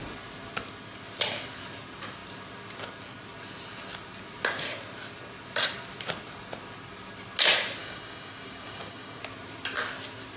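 Plastic scoop and plastic jar clicking and knocking against a stainless steel bowl as calcium powder is scooped and poured onto a scale: several sharp knocks a second or more apart, the loudest about seven and a half seconds in.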